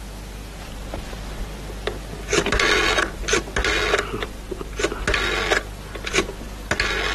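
A rotary telephone being dialled. The dial is turned and whirs back several times in a row, each return a short rattling run of clicks.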